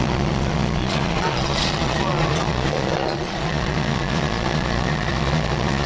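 Metal clanks, knocks and scraping as a POWERCHOCK wheel restraint's steel arm is pulled down from the dock wall and set against a trailer wheel. The loudest knocks come a little past two and a half seconds in. A steady mechanical hum runs underneath.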